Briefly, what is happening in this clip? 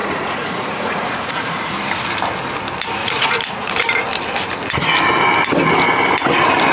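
Dean gas fryer being lit: sharp metallic clicks and taps at the gas valve and pilot.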